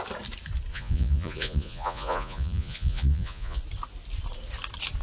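Irregular low bumps with scattered clicks and rustles as a man climbs a tree, scuffing and gripping the bark and brushing against branches.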